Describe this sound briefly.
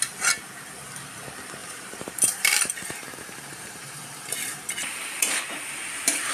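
Chopped mushrooms sizzling in hot oil and masala in a metal kadai while a steel spatula stirs them.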